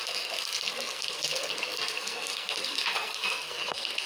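Heavy rain falling steadily, with a dense patter and the splash and run of water on the ground and roofs. There is a single sharp click just before the end.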